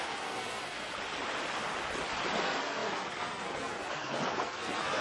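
Gentle surf washing onto a sand beach: a steady rush of small waves.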